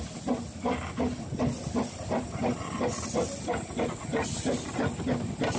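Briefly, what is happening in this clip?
Narrow-gauge steam locomotive No 7 'Tom Rolt' of the Talyllyn Railway working a train, its exhaust beats chuffing in an even rhythm with a steady steam hiss.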